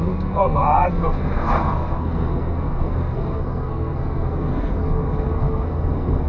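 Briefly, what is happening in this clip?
Steady engine and road noise inside a moving car's cabin.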